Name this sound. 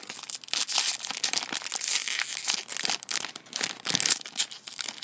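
foil packet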